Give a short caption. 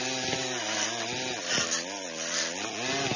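Small engine of lawn power equipment running. Its pitch wavers.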